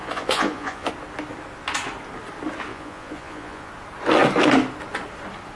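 Handling noise as the body shell of a ZD Racing EX07 RC car is unclipped and lifted off its chassis: scattered small plastic clicks and knocks, with a louder scuffing rustle about four seconds in.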